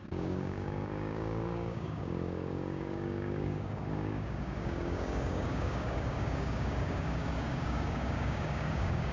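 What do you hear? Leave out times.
Intercity coach buses going by with their engines running, and a siren-like horn sounding over them in tones that glide up and down.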